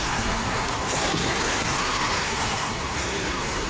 3. waves, close recording, beach, portugal
A very close recording of waves coming to the beach. I did it to get more details on the small differenc sounds waves are producing.
beach, portugal, sea, shore, water, waves